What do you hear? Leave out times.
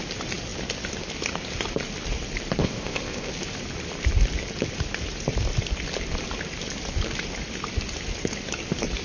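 Steady rainfall, with many individual drops tapping sharply on a surface over a continuous hiss of rain.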